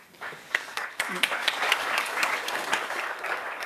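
Audience applauding. It builds up about half a second in and tapers off near the end.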